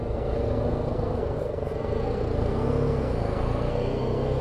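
BMW G310 GS motorcycle's single-cylinder engine running while the bike rides along a street, its note dipping and rising briefly about halfway through.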